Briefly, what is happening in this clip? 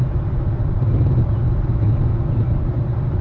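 Steady low outdoor rumble from a webcam microphone, with no bird calls or other distinct events.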